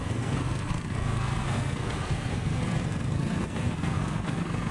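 Motorcycle engine running steadily while riding, over a steady hiss of tyres on a wet road.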